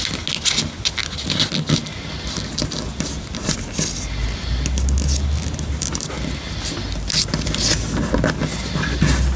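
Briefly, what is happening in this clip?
A sheet of origami paper being folded and creased by hand: soft rustling with many sharp crackles and clicks as fingers press and pinch the folds flat on a table.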